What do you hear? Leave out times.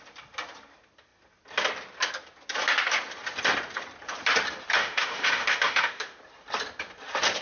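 Stiga Play Off table hockey game in play: rapid clicking and clattering of the steel rods, plastic players and puck, with sharp knocks, coming in bursts separated by short pauses.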